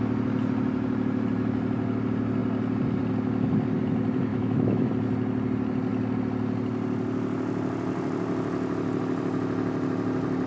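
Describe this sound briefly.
A tugboat's diesel engines running with a steady, even hum.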